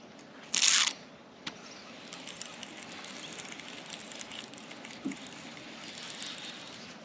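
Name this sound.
fishing reel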